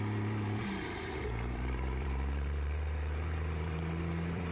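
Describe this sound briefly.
12-valve Cummins inline-six turbo diesel running under load as the plow truck drives.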